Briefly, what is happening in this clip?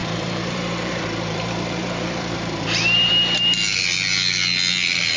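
Arc welding crackle over a steadily running engine.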